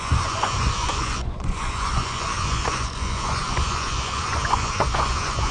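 Spinning fishing reel being cranked steadily, a light mechanical ticking from its gears over steady wind and water noise.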